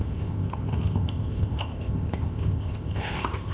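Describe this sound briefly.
Close-up biting and chewing of a crunchy deep-fried egg roll.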